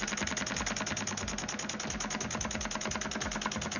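1931 IND-X 200 electric toy steam engine freshly started and running, its brass slide-valve cylinder puffing steam in a fast, even chuff as the brass flywheel spins, over a steady low hum.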